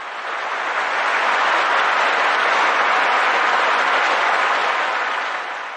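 Audience applause, a dense patter of many hands that fades in over about two seconds and fades out near the end.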